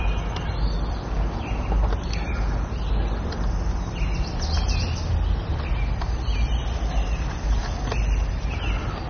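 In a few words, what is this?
birds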